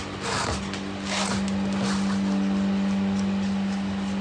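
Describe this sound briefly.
A canvas handled and set down on a wooden table.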